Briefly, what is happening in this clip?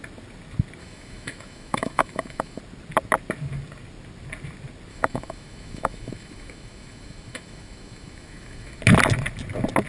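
Underwater noise on a spearfisher's camera: scattered sharp clicks and knocks.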